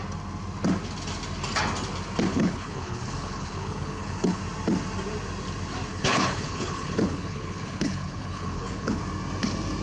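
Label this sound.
pile hammer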